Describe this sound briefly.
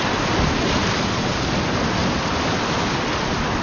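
Whitewater rapids rushing and churning steadily around a kayak running through them.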